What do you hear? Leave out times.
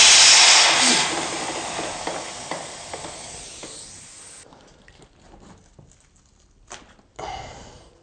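Air rushing out of an inflated fat-bike wheel as it is let down from about one atmosphere.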